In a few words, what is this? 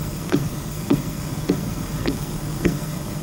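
footsteps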